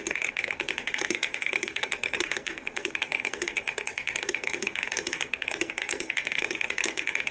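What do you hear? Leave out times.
Steady typing on a Keychron Q1 aluminium mechanical keyboard with Kinetic Labs Salmon tactile switches, a dense run of deep-sounding key clacks.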